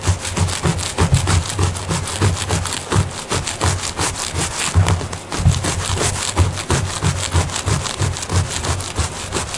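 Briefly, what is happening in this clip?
Very long fingernails scratching and rubbing through hair on a scalp.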